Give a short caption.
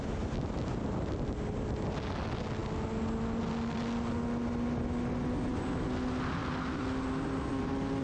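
Kawasaki Ninja ZX-10R's inline-four engine running at road speed under heavy wind rush on the microphone.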